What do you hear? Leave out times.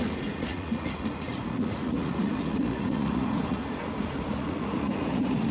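Freight train's container flatcars rolling past close by, wheels clattering on the rails in a continuous run of short knocks over a steady rolling rumble.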